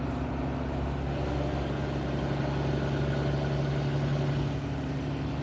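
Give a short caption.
Truck engine running steadily while driving, heard from inside the cab.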